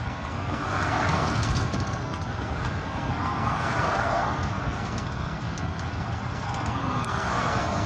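Double-decker bus cruising at motorway speed, heard from inside on the upper deck: a steady low engine drone under road and wind noise that swells and eases about every three seconds.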